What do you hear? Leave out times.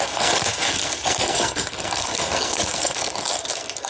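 Packaging crinkling and rustling as a parcel is unwrapped by hand.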